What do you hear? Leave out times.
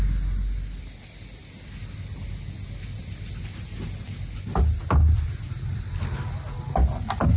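Steady high-pitched insect chirring.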